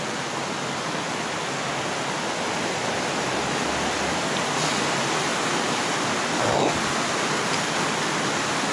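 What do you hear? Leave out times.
Rushing water of a small waterfall pouring white water through a rocky river channel, a steady, dense rush with no pitch.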